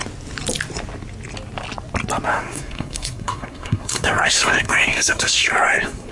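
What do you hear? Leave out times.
Close-miked eating sounds: chewing with wet mouth clicks and smacks, and a metal spoon scooping rice in a plastic tray.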